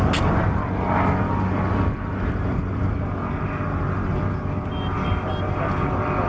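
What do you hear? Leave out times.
Pipistrel Virus light aircraft's piston engine and propeller droning overhead during a display flight.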